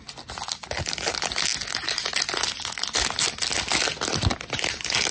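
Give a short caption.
A sealed baseball card pack's wrapper crinkling and being torn open by hand.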